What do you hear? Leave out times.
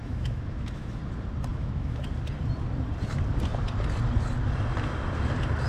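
Road traffic.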